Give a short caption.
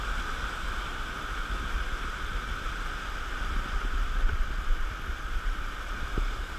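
Steady rush of flowing stream water.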